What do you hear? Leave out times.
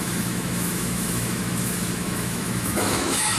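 Steady low mechanical hum from kitchen machinery.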